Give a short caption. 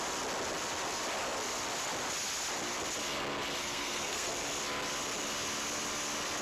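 Motorcycle riding steadily at road speed: loud wind rush on the microphone mixed with the engine's steady drone.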